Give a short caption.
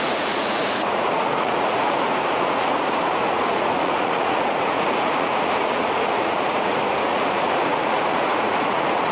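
Waterfall pouring close by, a loud, steady rush of falling water.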